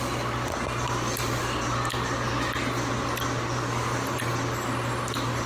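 Someone chewing a chewy Skittles candy close to the microphone: scattered, irregular wet mouth clicks, over a steady low hum.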